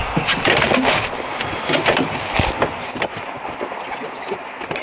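Scattered knocks and clunks of someone climbing about on a pickup truck bed and metal loading ramp beside a snowmobile, with one heavier thump about two and a half seconds in.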